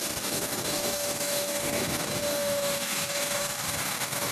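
Wet/dry shop vacuum running steadily with a constant motor whine, its hose sucking rusty water out of a water heater's drain pan.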